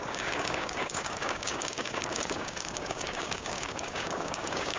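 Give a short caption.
Open fire crackling in a fireplace, with many sharp irregular pops and snaps over a steady hiss of flame.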